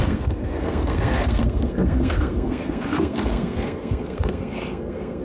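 Handling noise: a cotton dust bag rustling and a few soft knocks as a boot in its bag is lifted out of a cardboard shoebox, quieter over the last second or two.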